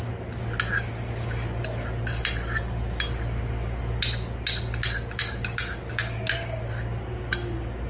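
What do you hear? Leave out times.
Metal spoons clinking and scraping against a metal pan and a small cup as condensed milk is spooned into the payasam and stirred in. The sharp taps come in bursts.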